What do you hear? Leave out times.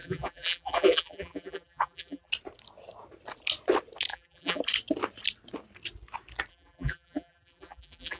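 Close-up chewing and crunching of a mouthful of food, with many short crunches and wet mouth clicks in an irregular run.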